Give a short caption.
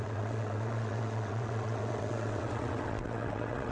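Ferry under way.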